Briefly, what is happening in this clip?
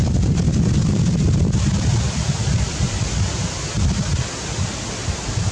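Wind buffeting the microphone.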